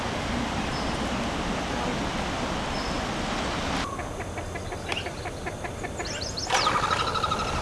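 A steady hiss of outdoor background noise that changes abruptly about four seconds in to birds calling: a run of repeated short chirps, a few quick falling notes, then a rapid trill of short notes near the end.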